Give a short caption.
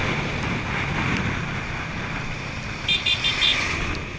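Motorcycle running along the road with steady engine and road noise.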